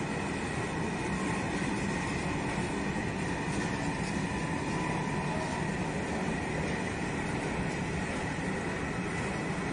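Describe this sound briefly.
Long freight train of hopper wagons rolling past, wheels on rail making a steady rumble with a faint high whine held over it.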